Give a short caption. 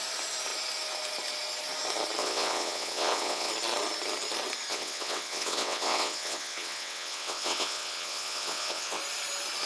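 Miyako electric hand mixer running, a steady motor whine with its wire beaters whisking and scraping through thick cake batter in a plastic bowl.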